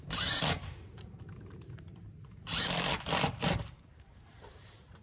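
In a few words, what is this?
impact driver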